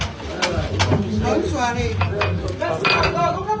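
Dishes and cutlery clinking and clattering as they are handled behind a bar, a string of separate clinks with a louder clatter about three seconds in.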